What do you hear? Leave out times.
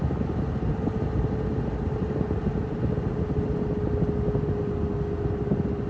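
Cab noise of a 2014 Ford F-150 with the 3.5 L EcoBoost V6 cruising at highway speed: engine and road noise with a steady hum that drifts slowly in pitch.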